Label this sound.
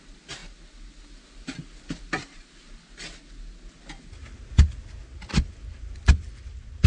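knocking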